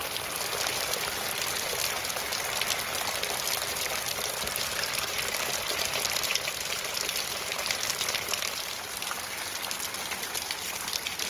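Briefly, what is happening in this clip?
Heavy rain pouring onto a waterlogged paved path, drops splashing into standing water in a steady hiss.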